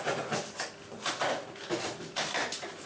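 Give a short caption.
A taped cardboard shipping box being cut open with scissors: irregular snips, scrapes and knocks of the blades against tape and cardboard, with the flaps rustling as they are pulled back.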